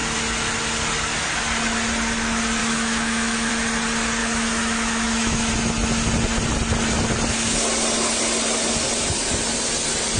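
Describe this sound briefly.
A high-pressure breathing air compressor runs steadily under load with a constant hum as it fills an EEBD air cylinder toward 200 bar.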